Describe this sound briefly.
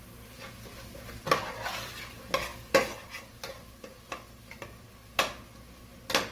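A metal ladle stirring frying onion-tomato masala in a large stainless steel pot, with sharp scrapes and knocks against the pot's sides over a steady sizzle.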